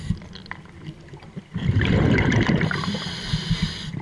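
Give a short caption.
Scuba diver breathing through a regulator underwater.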